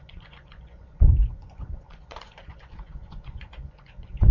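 Typing on a computer keyboard: a quick, uneven run of key clicks. Two dull, deep thumps about a second in and again near the end are louder than the keys.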